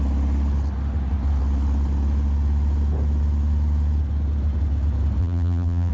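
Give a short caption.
1951 Morgan Plus 4's four-cylinder engine running under way, heard from the open cockpit.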